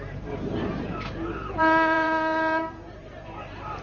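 Football ground siren giving one steady, horn-like blast of about a second, signalling the start of the second quarter, over crowd chatter.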